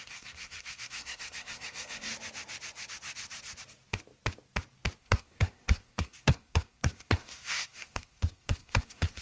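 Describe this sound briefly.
Hands rubbing briskly over the skin of a back.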